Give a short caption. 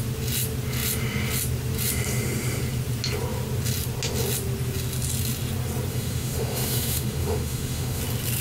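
Double-edge safety razor scraping through lathered stubble in many short, irregular strokes, faint, over a low steady hum.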